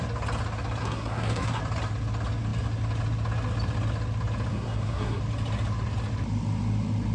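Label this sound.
diesel engine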